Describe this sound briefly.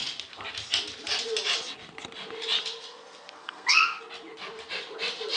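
Four-and-a-half-week-old Shih Tzu puppies whimpering and yipping.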